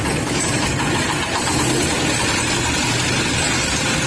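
Single-cylinder horizontal diesel engine running steadily, the power unit of a sago trunk grating machine.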